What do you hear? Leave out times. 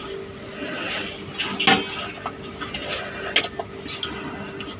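Light handling over a pizza pan while capsicum pieces are set on the pizza: a few short, sharp clicks and ticks.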